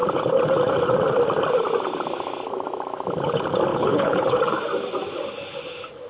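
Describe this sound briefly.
Scuba diver breathing through a regulator underwater.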